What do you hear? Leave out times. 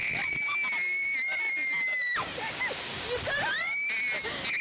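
Two girls screaming on a slingshot reverse-bungee thrill ride as it launches and tumbles them.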